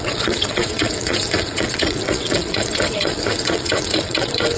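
An egg frying in oil in a small rectangular pan: a steady sizzle with sharp spitting pops, about four a second.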